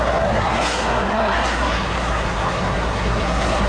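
Lamborghini Huracán's V10 engine running as it approaches in slow traffic, its note rising briefly twice in the first half, over steady road and traffic noise.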